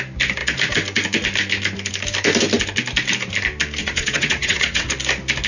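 Fast typing on a SROCKER Q700 mechanical keyboard with Chinese blue switches: a quick, continuous run of keystroke clicks with one heavier stroke about halfway through. The clicks are slightly damped, more like a brown switch than a typical blue switch.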